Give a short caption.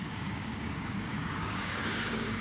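Road traffic.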